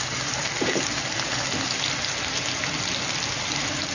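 Sliced onions, garlic and spring onions sizzling steadily in hot oil in a frying pan, with constant light crackling.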